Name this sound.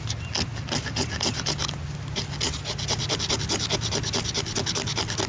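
knife scraping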